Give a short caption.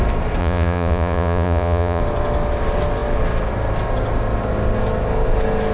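Interior of a Mercedes-Benz OC500LE city bus under way: steady engine drone and road rumble, with a few short sharp rattles from the cabin.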